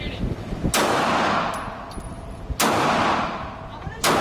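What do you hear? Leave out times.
A 9 mm Springfield Armory Hellcat pistol firing a long string of shots on an indoor range. The first few shots are spaced out.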